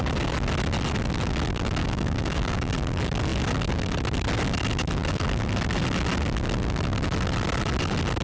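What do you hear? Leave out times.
CH-53E Super Stallion heavy-lift helicopter running at a hover with a slung load beneath it: a loud, steady roar of rotors and turbine engines with a faint whine.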